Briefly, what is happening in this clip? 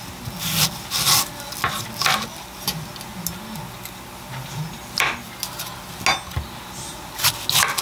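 Kitchen knife slicing a tomato on a wooden cutting board, with irregular sharp knocks of the blade meeting the board.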